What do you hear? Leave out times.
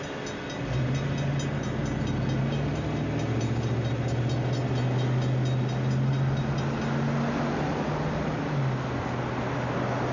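Amtrak San Joaquins passenger train rolling through a grade crossing.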